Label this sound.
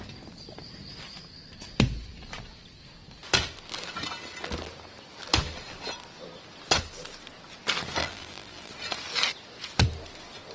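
digging tools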